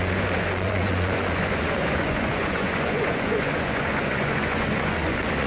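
Steady hiss of rain and fast-flowing floodwater, with the low, even hum of a rescue boat's outboard motor underneath.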